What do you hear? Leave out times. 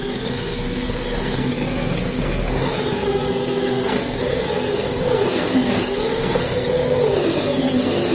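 Electric drill boring a dowel hole into a softwood pine block.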